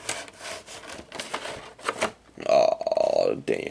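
A clear plastic card case scraping and rubbing against a cardboard box as it is worked out by hand. A brief pitched, buzzy squeak comes about three seconds in.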